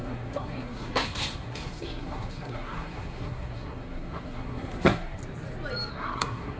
Taoyuan - Checkout
in the Convenience stores, Sony PCM D50 + Soundman OKM II